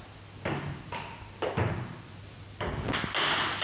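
Table tennis rally: a ping-pong ball clicking sharply off the new GKI Offensive XX racket and the table top, a few hits a second at an uneven pace, louder near the end.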